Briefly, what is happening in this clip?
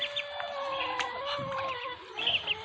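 Muscovy ducklings peeping in short, high chirps while they feed.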